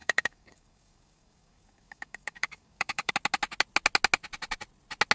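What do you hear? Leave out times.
Wood-carving chisel being driven along an outline into a wooden board by sharp, repeated taps.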